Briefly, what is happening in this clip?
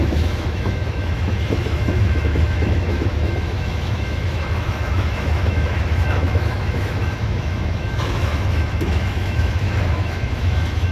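Freight train of CSX coal cars rolling past: a steady deep rumble of steel wheels on the rails.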